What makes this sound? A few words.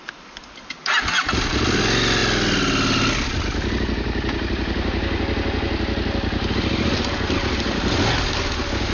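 motorcycle engine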